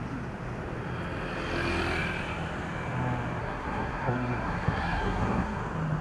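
Road traffic going by close at hand, cars and motorbikes, in a steady wash of noise that swells as vehicles pass about one and a half and four and a half seconds in.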